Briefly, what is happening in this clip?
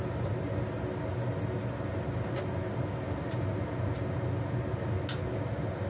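A steady low mechanical rumble, with a few light clicks scattered through it.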